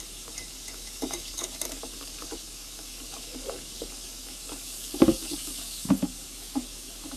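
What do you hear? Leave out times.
Acid fizzing as it reacts with brass connectors in a glass jar.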